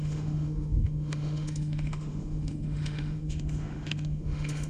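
Light water splashes and drips with scattered small wet clicks as a redfish is worked in a landing net at the surface, over a steady low hum.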